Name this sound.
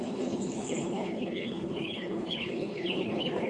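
birds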